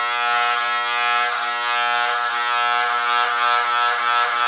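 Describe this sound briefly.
Electric hair clippers switched on and buzzing steadily as they cut through hair on the head, the level wavering slightly as the blades work through the hair.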